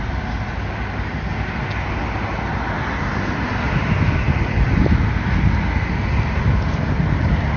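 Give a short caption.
Steady road-traffic rumble from passing vehicles.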